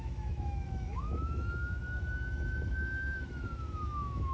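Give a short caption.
Police patrol boat's siren wailing in a slow cycle, each wail jumping up quickly, holding high.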